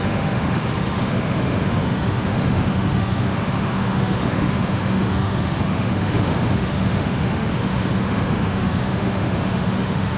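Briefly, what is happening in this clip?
Summer outdoor ambience: insects trilling in a steady, unbroken high-pitched drone over a faint low hum.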